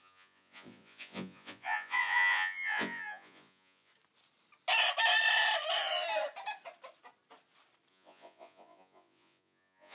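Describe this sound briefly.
Gamecock roosters crowing.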